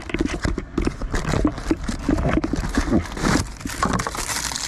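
Handling of delivery packaging: a cardboard box and plastic mailer bags being moved about, with irregular knocks and clicks, and a spell of crinkling plastic near the end.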